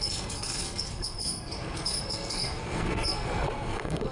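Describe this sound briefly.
Metro platform ambience beside a stopped subway train with its doors open.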